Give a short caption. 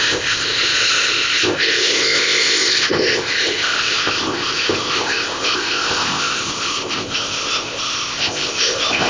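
LEGO NXT servo motors whirring and wheels rolling as a small line-following robot drives its course.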